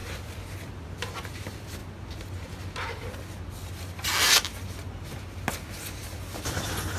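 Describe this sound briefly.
Packaging rustling and rubbing as a UV/LED nail lamp is pulled out of its box.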